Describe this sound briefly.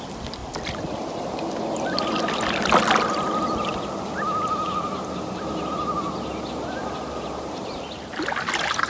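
Common loons calling in flight overhead.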